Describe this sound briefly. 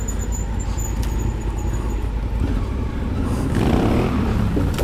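Adventure motorcycle engine running at low trail speed, the throttle rising and falling.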